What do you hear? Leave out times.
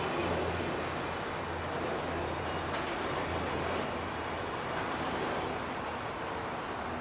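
Empty autorack freight cars rolling slowly past: a steady, continuous noise of steel wheels on rail.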